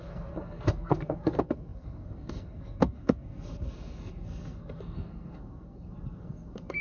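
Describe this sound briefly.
Handling noises in a car boot: the boot floor panel and trim being lifted, set down and touched, giving scattered knocks, clicks and rubs over a steady low hum.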